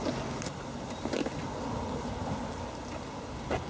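Steady low rumble of road traffic in the open air, broken by a few short sharp knocks: one just after the start, a pair about one and a half seconds in, and a louder one near the end.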